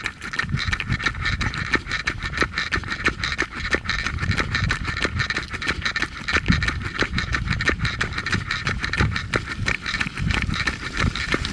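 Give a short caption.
A runner's footsteps slapping on asphalt at a steady running pace, with low wind rumble on the microphone and a constant rattling hiss.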